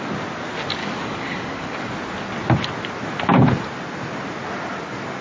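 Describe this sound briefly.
Hyundai Tucson's tailgate being shut from inside the car.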